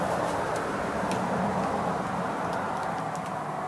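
Steady background noise, an even hiss with no pitch, with a faint click or two such as a light tap.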